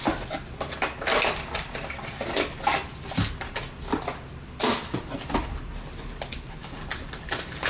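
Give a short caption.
Cardboard trading-card boxes and packs handled on a tabletop: a run of irregular taps and knocks with bursts of rustling.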